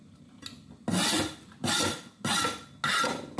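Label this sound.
cleaver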